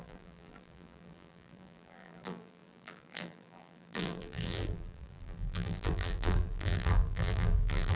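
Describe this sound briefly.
Hand tools and screws clicking and knocking against the sheet metal of a dryer's control panel, with bumping and rubbing from handling, as the control board's screw is driven back in. The noise comes in two busy stretches with a quieter pause between, and ends in a quick run of ratchet clicks from a socket wrench.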